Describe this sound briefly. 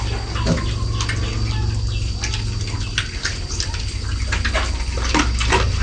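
A sow and her piglets eating dried corn kernels off a concrete floor: irregular crunching and wet smacking as they chew.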